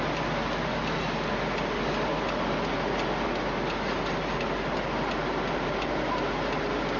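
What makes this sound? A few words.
car interior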